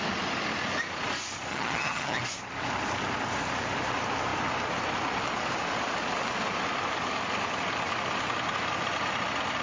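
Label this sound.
truck engine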